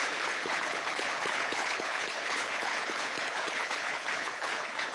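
Audience applauding: many hands clapping together, slowly fading toward the end.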